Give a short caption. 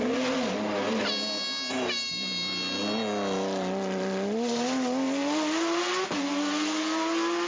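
Race car engine revving hard.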